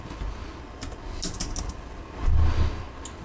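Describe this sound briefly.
Computer keyboard typing, irregular keystrokes in short runs.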